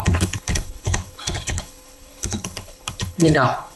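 Typing on a computer keyboard: a quick, irregular run of keystrokes as a search phrase is typed, over a faint steady hum.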